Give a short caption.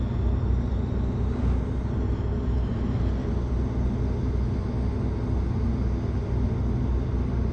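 A steady low rumble with a constant hum in it, unchanging in level throughout.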